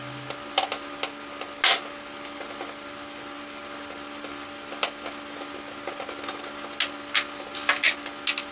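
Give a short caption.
Steady electrical hum, broken by the sharp clicks and knocks of steel bar clamps being loosened and set down on a plywood table bed.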